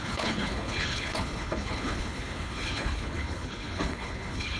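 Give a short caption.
Heavyweight steel passenger coaches rolling past, with a steady rumble of wheels on rail, irregular sharp clicks and knocks, and a faint high squeal that comes and goes.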